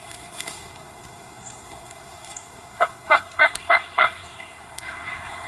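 Wild turkey gobbler gobbling once in the middle: a quick, loud rattle of about five notes lasting just over a second.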